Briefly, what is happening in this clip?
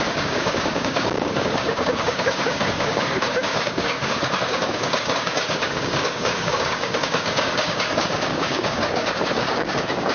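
Front-loading washing machine spinning with a stone in its drum: a loud, continuous rapid clattering and banging as the stone hammers the drum and the badly unbalanced machine shakes.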